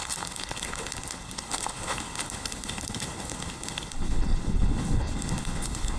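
Newly lit campfire of birch bark and dry twigs crackling, with scattered sharp pops. About three and a half seconds in, a loud, uneven low rumble joins the crackling and stays.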